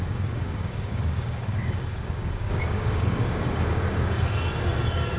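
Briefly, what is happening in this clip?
Road traffic with a steady low rumble of engines and tyres.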